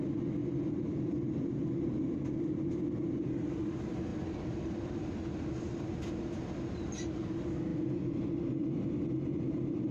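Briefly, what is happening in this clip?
Steady low roar inside an airliner cabin in flight: jet engine and airflow noise.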